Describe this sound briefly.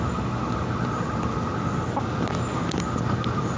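Chickens pecking tortilla pieces off pavement.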